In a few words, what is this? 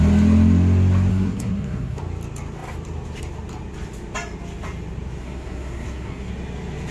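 vehicle engine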